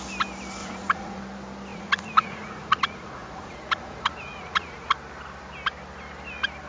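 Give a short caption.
Wild turkeys clucking.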